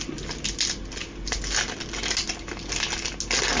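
Foil wrapper of a Yu-Gi-Oh booster pack being torn open and crinkled by hand, a run of irregular crackles.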